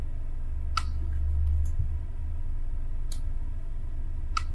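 Three faint computer clicks spread across a few seconds, from the mouse and keys used to select and delete shapes in a drawing program, over a low steady hum.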